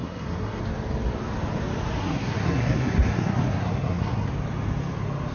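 Street traffic: a car passing, its noise swelling about one and a half seconds in and easing off, over a low steady engine hum. A soft thump about two and a half seconds in.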